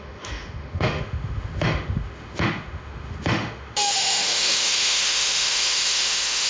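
A kitchen knife chopping a carrot on a cutting board: four sharp chops, about one every second. Then food frying in a pan gives a loud, steady sizzle that starts and stops abruptly.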